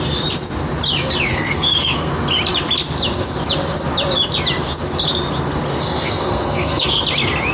Seigy, France - Countryside in winter
Seigy, France, Winter atmosphere winter, few birds, car passes away
by F Fayard - PostProdChahut
Sound Device 633, MS Neuman KM 140-KM120